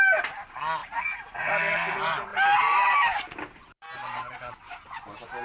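Domestic geese honking in a flock, several loud calls between about one and three seconds in. A rooster crows once at the very start, a long held call that drops in pitch at its end.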